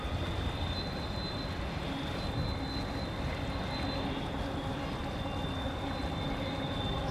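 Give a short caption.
Long double-stack container freight train rolling across a steel trestle bridge: a steady, heavy rumble of wheels on rail, with a thin high-pitched squeal that comes and goes over it.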